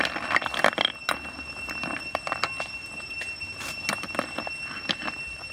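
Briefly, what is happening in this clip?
Snails boiling in a wok of water over a wood fire, with bubbling.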